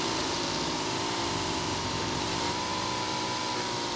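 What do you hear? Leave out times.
Motor vehicle running with a steady low rumble.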